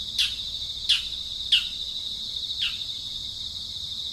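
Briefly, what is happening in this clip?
Steady high-pitched drone of an insect chorus.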